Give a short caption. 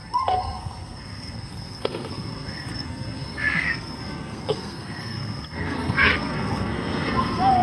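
Birds calling in short chirps that glide up and down in pitch, some in quick pairs, over a steady outdoor background hiss.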